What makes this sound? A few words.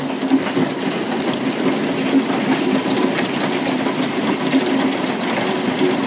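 hail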